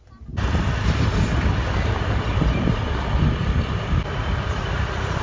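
Steady rumble and rush of a vehicle moving along a road, likely with wind on the microphone, cutting in abruptly just under a second in.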